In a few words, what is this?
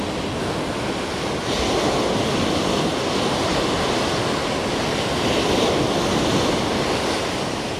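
ocean surf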